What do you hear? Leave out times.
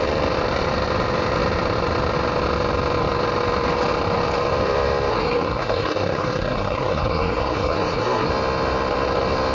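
Yamaha F1ZR's single-cylinder two-stroke engine running steadily while the motorcycle is ridden along, heard from on the bike.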